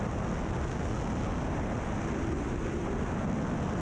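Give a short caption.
Loud, steady wind rush buffeting the camera microphone in skydiving freefall.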